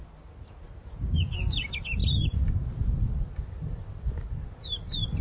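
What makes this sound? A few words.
songbird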